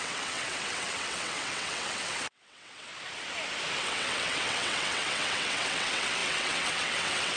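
Mountain river rapids rushing steadily over boulders. The sound cuts out abruptly about two seconds in, then fades back in over about a second, a little louder than before.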